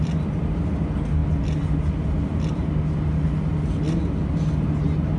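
Steady low hum of an airliner cabin while the jet holds on the ground, its engines and air systems running, with a few faint ticks.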